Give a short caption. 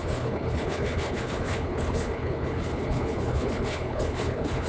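Hand-held nail file rasping back and forth along the edges of long painted artificial nails, in runs of quick strokes with short pauses between them, over a steady low hum.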